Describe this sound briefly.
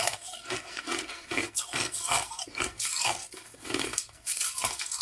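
Crushed ice being chewed close to the microphone: rapid, dense crunching and crackling as the hard ice fractures between the teeth, with a few short pauses.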